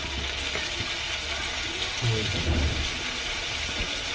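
Crackling and sizzling of a wood cooking fire, with a few sharp pops near the start and a low thump about two and a half seconds in.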